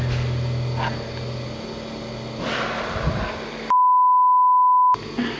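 A steady low hum that stops about one and a half seconds in, then a single pure censor bleep just over a second long, about three and a half seconds in, blanking out all other sound.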